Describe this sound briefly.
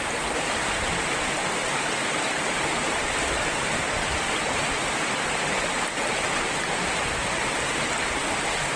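Shallow rocky stream rushing and splashing steadily over a small cascade between boulders.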